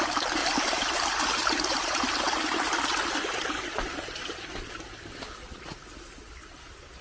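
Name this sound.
stream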